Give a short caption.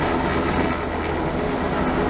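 A US Coast Guard MH-60 Jayhawk helicopter hovering close overhead. Its rotor and turbines make a loud, steady drone.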